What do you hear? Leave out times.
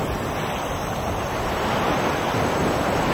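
Ocean surf.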